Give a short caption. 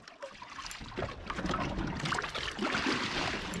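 Fishing boat at sea: steady engine and water noise, with scattered small knocks and clicks.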